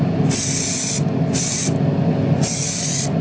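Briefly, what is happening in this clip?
Paint spray hissing as small diecast model parts are sprayed with epoxy primer.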